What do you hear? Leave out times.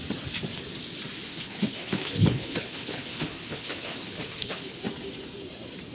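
Rabbit hide being pulled and peeled off a hanging carcass by gloved hands: a continuous fine crackling and rustling, with a few soft thumps.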